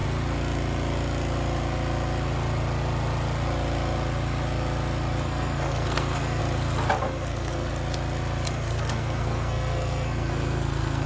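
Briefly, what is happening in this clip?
Hydraulic log splitter's gas engine running steadily while rounds are split, with a few sharp cracks of wood giving way.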